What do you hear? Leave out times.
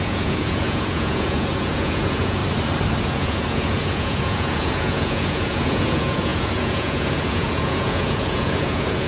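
Steady hiss of a robotic welding cell.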